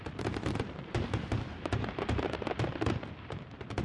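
Fireworks going off: an irregular run of sharp bangs and crackles, several a second, each with a low thump.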